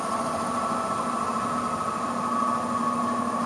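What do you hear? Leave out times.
Failing furnace blower motor running with a steady hum and whine, running slow on its own: the sound of a very bad blower.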